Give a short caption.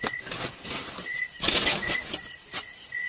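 Copra being packed down into a sack with a hand-held pole.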